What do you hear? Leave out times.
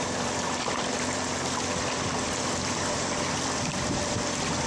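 Water rushing past a moving boat with wind buffeting the microphone and a steady low hum underneath.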